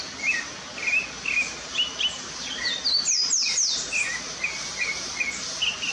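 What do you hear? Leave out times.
Pale-breasted thrush singing.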